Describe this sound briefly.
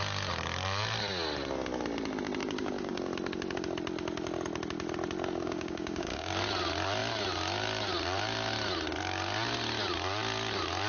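Oshima 2PS earth auger's 54 cc two-stroke engine running at high revs as the auger drills into sandy soil.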